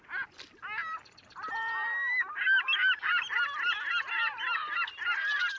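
A flock of geese honking: separate honks about three a second at first, then many birds honking over one another from about one and a half seconds in.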